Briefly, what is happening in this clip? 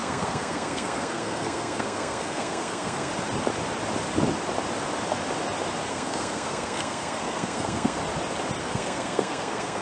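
A steady, even rushing noise that holds at one level throughout.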